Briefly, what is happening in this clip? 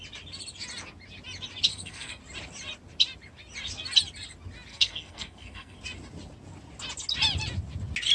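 Many small aviary birds chirping and calling together in a dense chatter of short, high calls.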